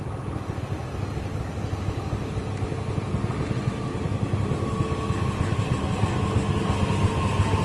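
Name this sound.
train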